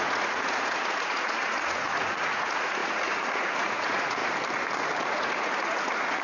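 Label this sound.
applause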